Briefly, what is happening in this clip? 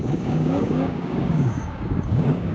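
Off-road competition buggy's engine revving hard, its pitch climbing and dropping again and again as the driver works the throttle and gears through deep mud, with tyres churning.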